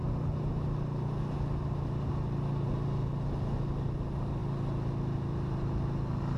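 Yamaha Virago 250's small V-twin engine running steadily while the motorcycle cruises, heard from the rider's seat. Its pitch drops a step near the end.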